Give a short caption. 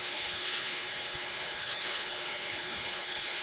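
Bench grinder motor running with a small metal part held against its spinning wheel, giving a steady high hiss.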